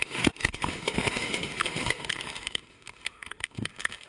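Crash of a small aircraft heard from the cockpit: a rapid series of sharp knocks, cracks and rattles of the airframe striking and tumbling. The impacts thin out and fade after about three seconds, leaving a few scattered clicks.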